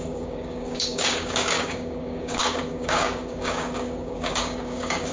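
Paper seed packets rustling and crinkling in the hands as they are sorted through and one is opened, in short irregular strokes with one sharp click about two and a half seconds in. A steady low hum runs underneath.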